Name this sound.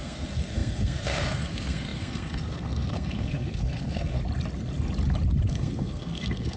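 pouring water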